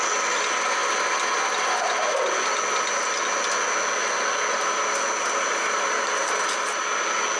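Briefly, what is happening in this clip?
Harrison M250 lathe running with a steady gear whine while a 7/8-inch twist drill cuts into the spinning workpiece under flood coolant, with scratchy squealing from the cut.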